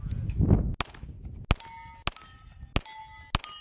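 Pistol shots at steel plates, each shot followed by the ringing ping of the struck plate: five shots about two-thirds of a second apart, then a sixth right at the end, the stop plate of a timed Steel Challenge string.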